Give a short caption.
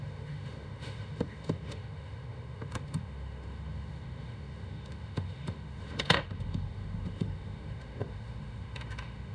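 Small sharp clicks and taps of a precision screwdriver working the screws of a Nokia 107 phone's plastic back housing as the phone is taken apart.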